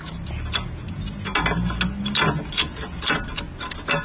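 Sharp metallic clicks and taps, about ten irregular ones with the loudest near the end, as a rear brake pad is pressed and worked into the caliper by hand, its clip going into the piston.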